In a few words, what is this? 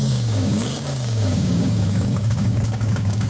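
car engine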